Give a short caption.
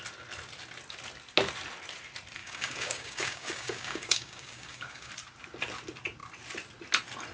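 Eating sounds of sauced fried chicken: chewing and wet crackling, with many sharp clicks of chopsticks against ceramic plates.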